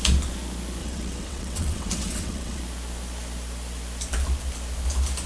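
Computer keyboard typing: a few scattered keystrokes in the first half, a pause, then a quick run of keystrokes over the last second and a half.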